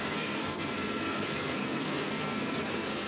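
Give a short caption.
Air France Airbus A380's four Engine Alliance GP7200 turbofans running at taxi power as the airliner rolls past.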